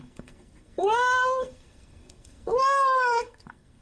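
Domestic cat meowing twice: two loud, drawn-out meows about a second and a half apart, each rising at the start and then holding steady.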